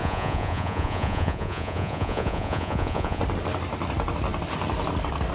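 A car engine idling, a steady low rumble.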